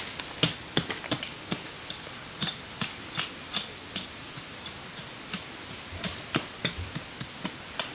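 Irregular sharp taps and knocks, one to three a second, some louder than others.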